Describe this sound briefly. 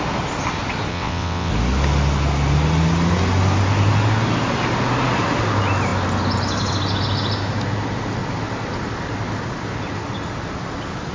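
Road traffic.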